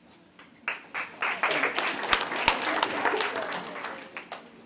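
Audience applauding, beginning about a second in and dying away near the end.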